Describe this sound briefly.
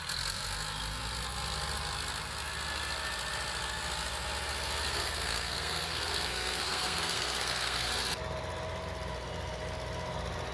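Diesel tractor engines working under heavy load, among them a Massey Ferguson 265's three-cylinder diesel, as two tractors in tandem pull a stuck loaded trolley through soft ploughed soil.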